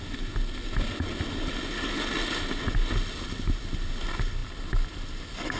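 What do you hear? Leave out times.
Edges scraping and hissing over packed snow as a rider descends a ski run.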